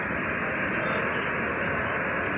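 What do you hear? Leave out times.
Boeing 737-800's CFM56-7B turbofans at taxi idle as the airliner taxis in to the gate, a steady engine noise heard through the terminal glass.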